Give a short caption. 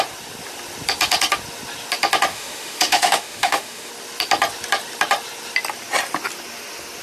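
A wooden block used as a mallet knocking a steel chisel into a hardwood door frame, cutting out the corner joint. It goes as sharp taps in quick clusters of two to four, over and over.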